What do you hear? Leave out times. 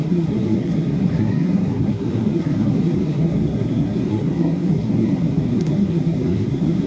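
Steady jet airliner cabin noise from a Boeing 737-700: a constant low rumble of its CFM56-7B turbofan engines and the airflow, heard inside the cabin.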